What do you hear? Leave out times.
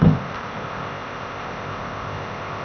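A few hollow knocks of the white plastic body of an electric kettle being handled and turned over.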